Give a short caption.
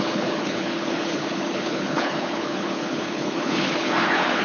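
Abbey Etna 4-inch tube mill running: a steady machine drone with a constant low hum.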